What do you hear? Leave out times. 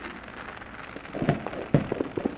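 Many scattered fireworks and firecrackers going off: irregular sharp pops and bangs.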